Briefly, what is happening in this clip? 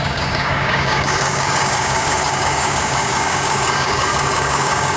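1955 Ford Fairlane's engine idling steadily.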